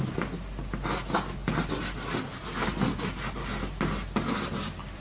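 Chalk scratching and tapping on a blackboard as words are written by hand, in short irregular strokes.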